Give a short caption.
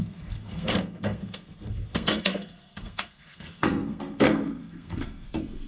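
Irregular knocks, clicks and clunks of hand tools and metal parts as someone works on a fitting bolted to the side wall of a van.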